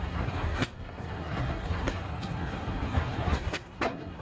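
Antique belt-driven log splitter running with a steady mechanical rumble. Its splitting head comes down on log rounds, giving several sharp cracks as the wood splits.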